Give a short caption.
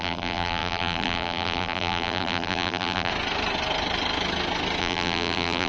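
Diesel engines of a Mahindra Arjun Novo tractor and a JCB 3DX backhoe loader running steadily.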